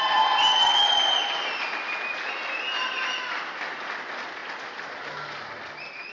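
Crowd applauding, with long cheering shouts over the clapping; loudest at first, then easing and fading out at the very end.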